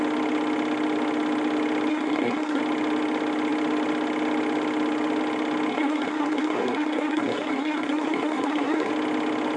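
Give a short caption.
Film projector running: a steady mechanical whir with a strong, unchanging hum.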